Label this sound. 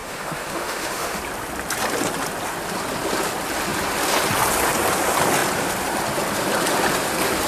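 ocean waves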